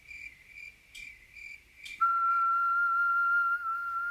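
A cricket chirping faintly and regularly. About two seconds in, a loud steady test-card tone cuts in: the single-pitch beep of an 'off-air' colour-bar screen. It holds with a slight waver and stops with a click.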